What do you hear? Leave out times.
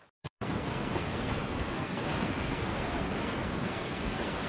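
Whitewater rapids rushing and splashing around a kayak as it runs through, with paddle strokes and waves breaking over the bow and spray hitting the microphone.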